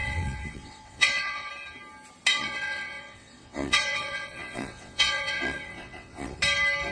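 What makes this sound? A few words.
locomotive bell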